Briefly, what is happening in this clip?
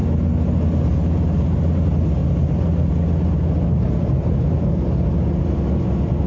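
Scania DC09 9.0-litre five-cylinder diesel engine of a Scania OmniCity bus, heard from inside the passenger saloon, running under load.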